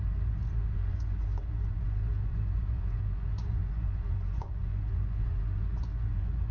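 A steady, loud low mechanical hum, with a few light clicks and taps as slices of raw meat are dropped by hand into a stainless steel pot of water.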